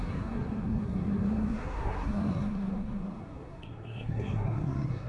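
Motorcycle engine pulling away and accelerating, its note climbing and dropping back twice as it shifts up through the gears.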